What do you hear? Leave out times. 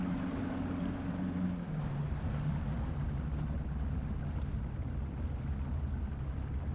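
1984 Johnson 120 hp V4 two-stroke outboard running a bass boat at speed, over a hiss of wind and water.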